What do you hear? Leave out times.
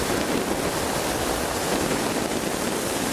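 Model jet's gas turbine running at high power under heavy rushing air noise, a steady loud roar.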